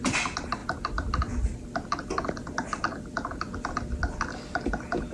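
Magenta ink draining from an upside-down refill bottle into the tank of an Epson ET-2850 EcoTank printer. It makes faint, irregular little clicks several times a second as air bubbles enter the bottle.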